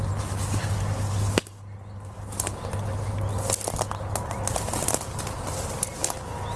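Someone pushing on foot through dense brush: leaves rustling and swishing against the body and camera, with twigs snapping and crackling in many sharp clicks. A low steady hum drops out after a loud click about a second in.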